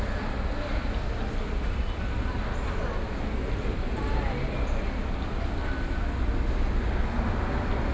Shilin Station, Taipei - Ambient sound in front of the station
Ambient sound in front of the station, sitting in the MRT station entrance And from out of the crowd, MRT train stops on the track and off-site, Binaural recordings, Zoom H6+ Soundman OKM II